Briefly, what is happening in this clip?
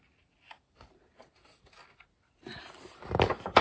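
Pages of a hardcover picture book being turned by hand.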